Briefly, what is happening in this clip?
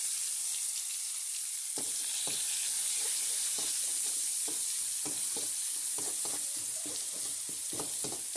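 Ground spice paste sizzling in hot oil in a metal wok, a steady loud hiss, with the metal spatula scraping and knocking against the pan as it is stirred.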